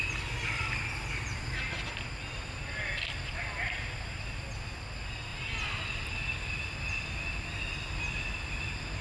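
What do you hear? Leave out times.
Outdoor ambience: a steady insect drone over a low rumble.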